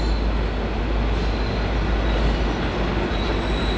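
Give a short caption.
Diesel-hauled passenger train rolling through the station, a steady rumble of wheels on rail with high-pitched wheel squeal coming and going.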